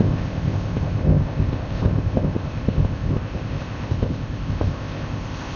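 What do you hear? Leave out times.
A motorboat's engine running at a steady speed, over the rush of water along the hull.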